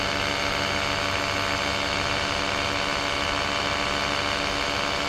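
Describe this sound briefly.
Paramotor engine and propeller running steadily in level flight: an even drone that holds one pitch, with no change in power.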